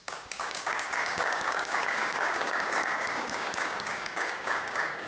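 Audience clapping: a few scattered claps at first, thickening into steady applause about half a second in, then dying away near the end.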